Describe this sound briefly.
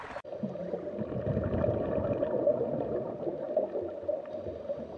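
A run of separate animal-sound clips.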